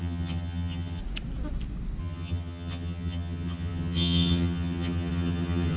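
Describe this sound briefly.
Steady low rumble of passing road traffic.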